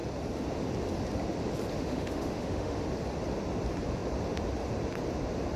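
Steady low outdoor rumble, like wind and water on an open riverbank, with a few faint clicks. It cuts off abruptly near the end.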